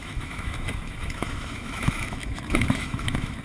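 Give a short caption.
Skis sliding and scraping over groomed snow during a downhill run: a steady rushing noise with wind on the microphone, broken by scattered sharp clicks and knocks.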